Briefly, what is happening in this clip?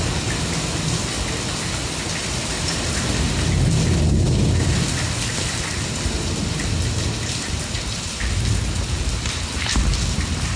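Heavy thunderstorm downpour pouring steadily, with low rumbles of thunder.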